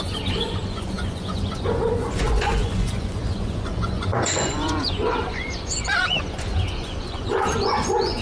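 Chickens clucking in short, scattered calls, with one short thump about four seconds in.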